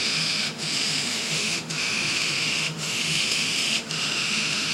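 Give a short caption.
Two small DC motors whirring under H-bridge control.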